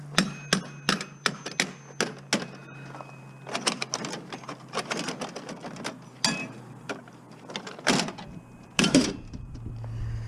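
Irregular clicks, knocks and rattles of metal parts being handled as the wiring and switches are stripped out of a scrap stove, over a steady low hum.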